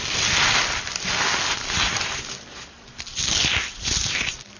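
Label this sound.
powder crushing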